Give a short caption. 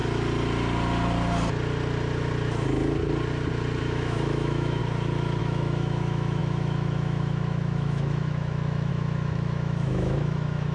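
Small engine of a micro excavator running steadily at working throttle. Its note dips briefly several times as the hydraulics take load while the arm digs.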